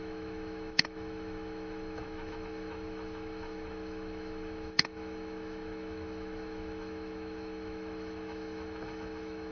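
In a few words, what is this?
computer mouse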